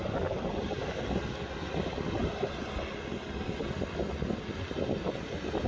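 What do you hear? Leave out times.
Kubota tractor's diesel engine running steadily while plowing.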